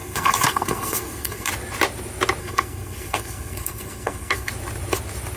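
Hard plastic parts of a Masters of the Universe Origins Point Dread playset clicking and knocking against each other as the top portion is pushed and worked onto the base, trying to fit it in place. An irregular run of sharp clicks.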